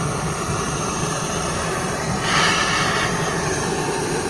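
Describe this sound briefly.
Butane torch burning with a steady hiss as its jet flame plays on a pomegranate.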